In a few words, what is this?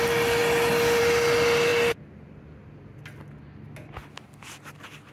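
hose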